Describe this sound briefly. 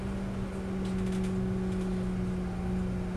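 Bus running along a road, heard from on board: a steady drone over tyre and road noise.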